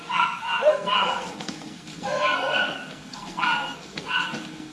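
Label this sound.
dog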